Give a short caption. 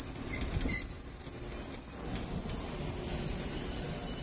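A passing train's wheels squealing.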